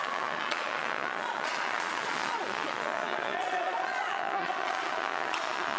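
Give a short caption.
Live ice-hockey rink audio: spectators' voices shouting over the noise of play, with an occasional sharp knock.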